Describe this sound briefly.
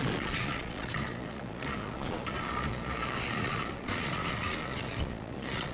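Spline roller tool being rolled hard along the groove of a metal screen-door frame, pressing rubber spline and pet-resistant screen into the channel: scattered clicks and rattles.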